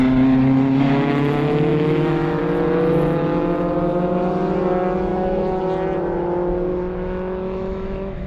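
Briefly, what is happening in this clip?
Several saloon race car engines accelerating out of a corner one after another, their notes climbing in pitch as they pass.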